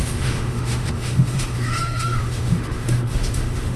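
Light rustling of a handheld paper sheet over a steady low hum, with a brief, faint, high call that rises and falls about halfway through.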